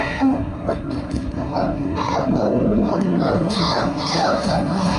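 Four-week-old shepsky (German shepherd × husky) puppies whining and whimpering: many short high cries that fall in pitch, coming more often toward the end. Two short, sharp sounds come about half a second apart at the very start.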